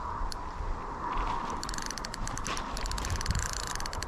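Fishing reel clicking while a hooked fish is played: a few single clicks, then a fast run of ticks for about two and a half seconds from just under two seconds in.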